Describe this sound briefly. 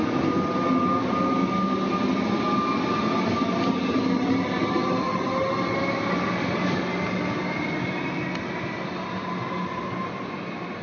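Melbourne Metro electric suburban train running along the elevated track, with a steady high whine and traction motor tones that change pitch.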